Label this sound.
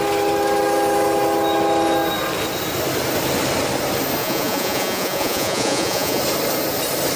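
train horn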